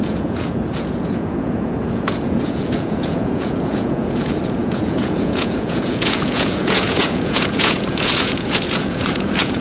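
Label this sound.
robot dog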